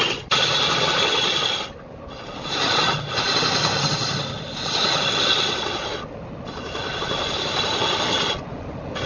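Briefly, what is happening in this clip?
A cloth-held sanding pad pressed against a large wooden cylinder spinning on a lathe, giving a steady rough rubbing hiss that breaks off briefly several times.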